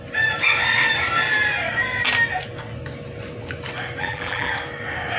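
Rooster crowing in the background: two long crows, the second fainter. A single sharp click comes between them.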